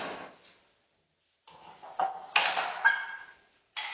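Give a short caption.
Kitchen clatter from cookware and utensils handled on a tiled counter: four bursts of knocks and scrapes with brief metallic ringing, each cutting off to dead silence.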